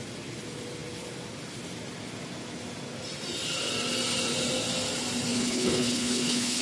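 Steady industrial machinery noise in a factory hall: a constant hum under a noisy rush. About halfway through, a louder hiss joins in.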